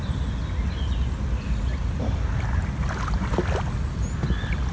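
Wind rumbling steadily on the microphone, with a few short, faint high chirps.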